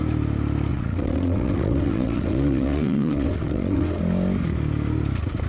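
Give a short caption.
2022 GPX FSE300R's NC300 DOHC single-cylinder engine under riding load, its pitch rising and falling again and again as the throttle is opened and closed. Each time the throttle breaks open there is a slight miss before it barks, a momentary lean-out that the rider puts down to an undialed fuel-injection tune.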